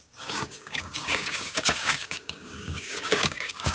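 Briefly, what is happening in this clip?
Bone folder rubbing along the score lines of cardstock while the sheet is folded and creased into pockets: a run of faint, irregular scraping and rustling strokes.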